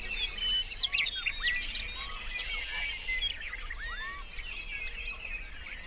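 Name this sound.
big cat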